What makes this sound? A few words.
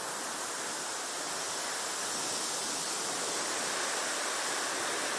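ambient noise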